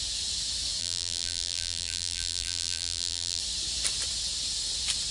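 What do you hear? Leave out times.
Woodland ambience: a steady high-pitched insect drone.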